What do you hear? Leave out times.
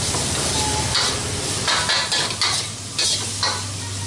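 Green beans and sweet corn sizzling in a stainless steel wok while a metal ladle stirs and scrapes them.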